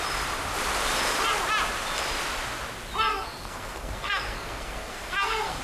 Sea Seagulls on cliff
Seagulls nesting on a cliff at Etrétat (Northern France).
cliff, field-recording, nature, sea, seagulls